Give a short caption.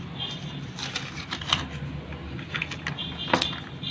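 A sheet of baking paper being handled and pressed onto a cut-paper frame: crisp rustles with irregular sharp clicks and taps.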